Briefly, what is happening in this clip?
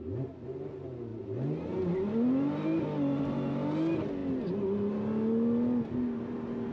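Lotus Emira's supercharged 3.5-litre V6 under way.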